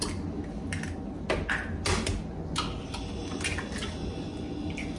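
Eggs being cracked open over a glass blender jar: a handful of short, sharp clicks and cracks of eggshell at irregular intervals, the loudest about two seconds in.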